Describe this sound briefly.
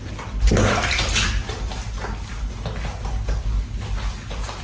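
Shallow bathwater in a bathtub splashing and sloshing quietly around a cat being held and lathered.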